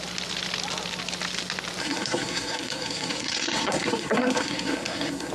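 Open wood fire burning in a pit, crackling with scattered sharp pops and snaps. Voices rise briefly about two-thirds of the way through.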